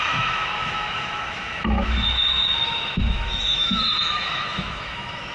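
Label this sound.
thumps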